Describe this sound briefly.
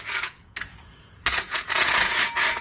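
Handling noise from a camera being carried and repositioned.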